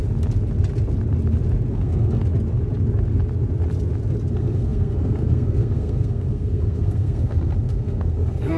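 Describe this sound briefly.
Steady low rumble of road noise inside a car cabin as it drives over a gravel road, the tyres and a stiff sports suspension carrying the roughness of the surface into the car.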